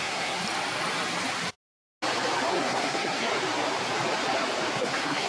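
Steady, even rushing noise like running water, broken by about half a second of total silence around one and a half seconds in.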